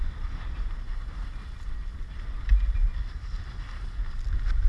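Wind buffeting the microphone of a skier's action camera while skiing downhill, a gusty low rumble over the steady hiss of skis sliding on snow. A few brief clicks come at the start and near the end.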